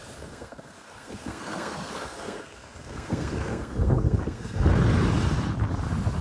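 Skis sliding and scraping over packed snow, with wind buffeting the microphone. It grows louder a little past the middle and stays loud until near the end.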